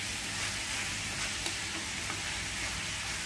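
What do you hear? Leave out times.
Pork cubes and onions sizzling as they fry in a non-stick pan, with a wooden spatula stirring and scraping through them over and over.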